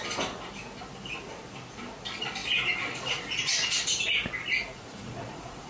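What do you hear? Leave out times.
Budgerigars chirping and chattering.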